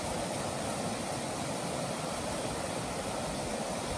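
Steady rush of a stream running over rocks through small rapids.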